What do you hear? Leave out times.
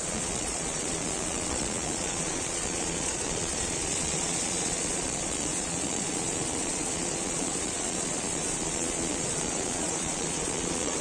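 Steady whirring hiss of machinery running, unchanging throughout with no knocks or pauses.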